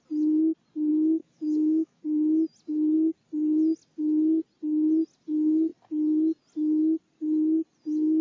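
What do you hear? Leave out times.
Barred buttonquail calling.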